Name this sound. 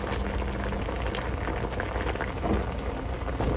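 boiling water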